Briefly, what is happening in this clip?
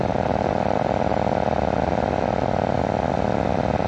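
Steady drone of a small aircraft's engine and propeller with wind rush, heard from on board in flight.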